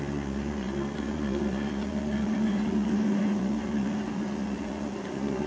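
A steady low hum that swells a little toward the middle.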